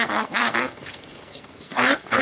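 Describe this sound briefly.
A flock of white domestic ducks quacking.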